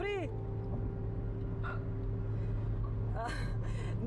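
Steady low rumble of engine and road noise inside a moving car's cabin, with a short voiced sound, rising then falling, right at the start and a brief breathy burst near the end.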